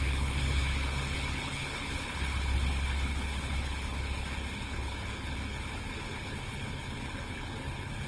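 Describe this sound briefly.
Light aircraft's piston engine droning steadily inside the cockpit, with a strong hiss of airflow over the canopy, during a descending spiral.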